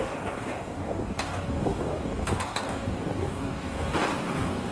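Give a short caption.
Excavator diesel engines running with a steady low drone, with repeated irregular knocks and clatter from the machines at work.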